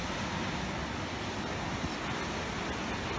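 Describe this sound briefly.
Steady roar of heavy surf breaking below sea cliffs, with wind buffeting the microphone.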